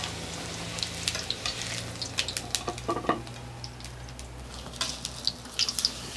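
Corn tortillas sizzling faintly in hot oil in an enamel frying pan, with scattered small crackles and a metal spatula scraping as it turns them. The oil is very hot and each tortilla gets only a quick pass, just enough to soften it.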